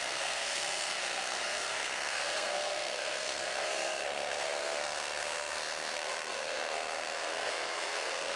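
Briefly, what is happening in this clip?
A pack of small historic single-seater racing cars going by together, many engines running at high revs at once, their tones sliding up and down as the cars pass and change speed.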